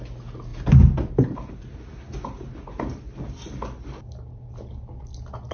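A dull thump about half a second in, a smaller one just after, then scattered light clicks and taps of handling.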